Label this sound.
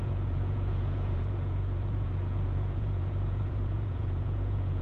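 truck engine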